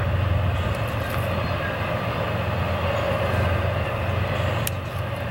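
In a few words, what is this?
freight train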